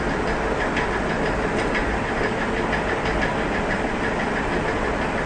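Steady background hum and hiss of a room recorded through a computer microphone, with faint, irregular small clicks scattered through it.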